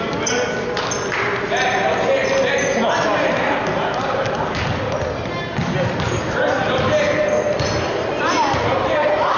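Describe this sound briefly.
A basketball being dribbled on a hardwood gym floor during play, with indistinct voices of players and spectators, all echoing in a large gym.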